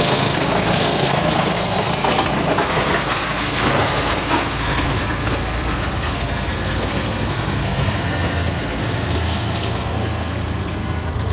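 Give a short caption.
55 kW wood chipper running with a steady hum.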